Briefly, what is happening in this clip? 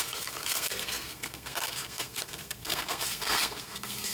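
Stiff cardstock petals rustling, crinkling and scraping as they are handled, bent and pressed into place, with many sharp paper clicks and crackles.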